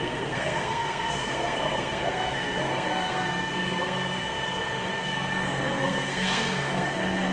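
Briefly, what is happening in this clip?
A steady mechanical hum with a constant high, even whine and a low drone underneath.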